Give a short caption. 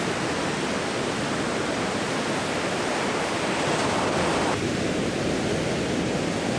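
Ocean surf breaking and washing up a sandy beach: a steady rush of waves, its tone shifting abruptly a few times.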